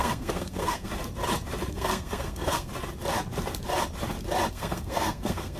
Sony PCM-D50, (pseudo) ORTF
Preparing the fireplace, listen the crackly fire